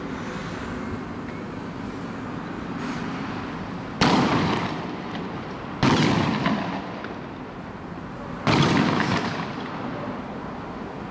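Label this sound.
explosions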